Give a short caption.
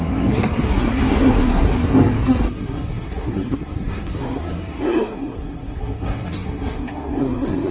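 Hong Kong double-decker electric tram running, heard from the driver's cab: a low rumble of steel wheels on the rails with a rising motor whine, and scattered clicks over the track.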